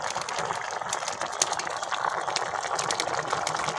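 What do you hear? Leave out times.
Metal spatula stirring a simmering curry in a metal kadai, with many quick clinks and scrapes against the pot over the bubbling liquid.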